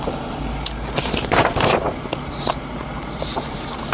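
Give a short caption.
Paper being handled.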